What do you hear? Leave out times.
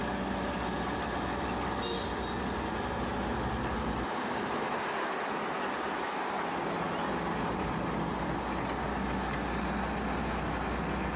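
Heavy demolition excavator at work, its diesel engine and hydraulics running steadily under load, with a few scattered knocks.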